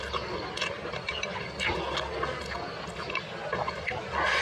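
Close-miked eating: irregular wet mouth clicks and chewing. Near the end comes a longer rustling swell as food is pushed from the bowl's rim into the mouth with chopsticks.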